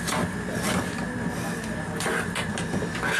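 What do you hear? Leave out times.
Kitchen knife chopping vegetables on a plastic cutting board: uneven sharp taps.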